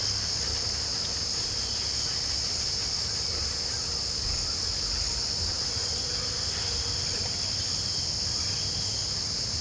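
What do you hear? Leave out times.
Steady, high-pitched chorus of field crickets and other insects, with a faint low rumble underneath.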